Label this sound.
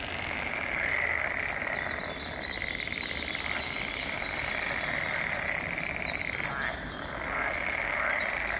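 birds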